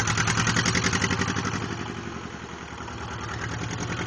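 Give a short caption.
Fiat 211 'La Piccola' tractor engine running as the tractor drives.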